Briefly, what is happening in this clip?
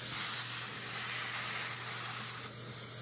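Vacuum cleaner running steadily with a low motor hum under a loud rush of air, its nozzle sucking wood dust and chips off a freshly CNC-carved wooden disc.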